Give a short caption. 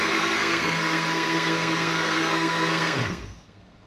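Electric countertop blender running at a steady speed, blending a thin liquid leche flan custard mix.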